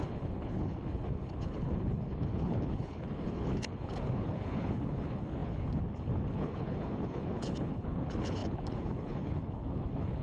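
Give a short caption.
Wind buffeting the microphone of a GoPro hoisted to the top of a sailboat's mast: a loud, steady, rushing rumble, with a few sharp clicks scattered through it.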